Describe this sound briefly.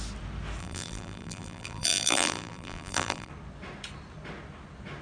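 Metal spoon and fork clinking against a plate while food is scooped up and eaten.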